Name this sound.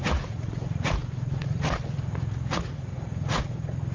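hoe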